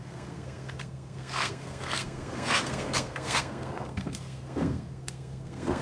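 Plastic hull of an Old Town Sportsman PDL 106 fishing kayak scraping and knocking as it is slid out of a pickup truck bed onto a wheeled kayak cart: a string of short, irregular scrapes and thumps over a steady low hum.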